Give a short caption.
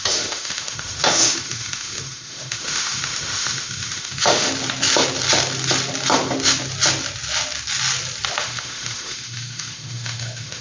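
Fried rice sizzling in a wok on a gas burner while a spatula stirs and tosses it, with sharp scrapes and knocks of the spatula against the pan now and then.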